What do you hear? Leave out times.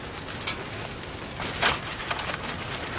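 Sheet-metal panels of a homemade take-down wood stove clanking and scraping as they are handled and pulled apart.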